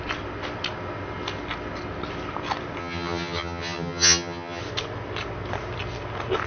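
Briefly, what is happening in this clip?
Spoon and fork clinking and scraping on plates as food is served and eaten, with a few scattered sharp clicks over a steady low hum.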